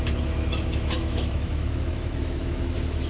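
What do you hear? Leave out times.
KAMAZ 65117 truck's diesel engine running steadily.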